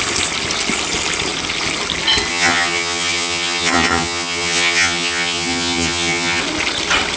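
Chicken and potato curry cooking in a kadai in its own released juices and oil, with no water added: a soft, steady bubbling sizzle. A few light clicks come about two to five seconds in.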